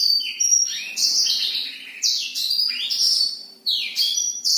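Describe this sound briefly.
A caged blackthroat (black-throated canary) sings one long, unbroken run of quick, high twittering notes with only brief dips.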